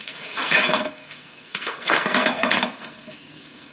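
Toasted croque-monsieur sandwiches being picked up off a ridged nonstick contact-grill plate: light scraping and small clicks of bread and fingers on the hot plate, in two short bouts about a second and two seconds in.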